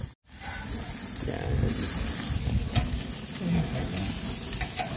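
Whole mackerel sizzling on a gas grill, a steady hiss of fat and juices cooking on the grate, with a few light clicks as metal tongs turn the fish. The sound drops out for a moment about half a second in.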